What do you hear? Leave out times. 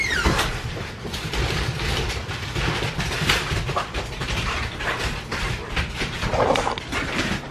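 Two dogs moving about on a tiled floor, their claws clicking and scrabbling.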